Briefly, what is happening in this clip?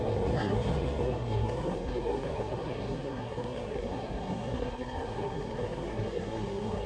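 Siemens C651 metro car in motion, heard from inside: a loud, steady whine from the traction motors over the running rumble of the wheels.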